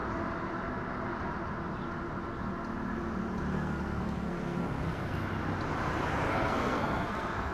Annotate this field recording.
Traffic Sound, Binaural recordings, Sony PCM D50 +Soundman OKM II